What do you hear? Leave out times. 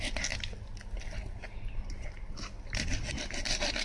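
Kitchen knife cutting along the backbone of a black sea bream on a wooden cutting board.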